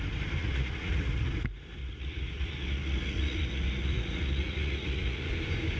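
Motorcycle on the move: engine rumble mixed with heavy wind noise on the rider's microphone, with a brief drop about one and a half seconds in.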